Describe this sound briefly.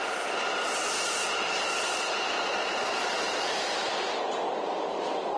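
R179 subway train running past along the platform, a loud rumble of wheels on rail with a high whine that sags slightly in pitch.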